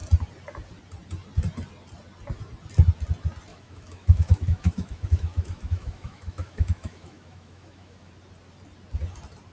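Typing on a computer keyboard: bursts of keystrokes, each a click with a dull thud. There is a pause of about two seconds near the end, then a couple more keys.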